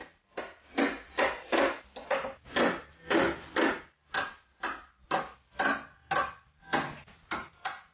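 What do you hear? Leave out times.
Magnetic rods and steel balls of a magnetic building set clicking as they snap together.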